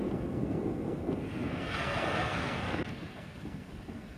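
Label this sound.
wind and waves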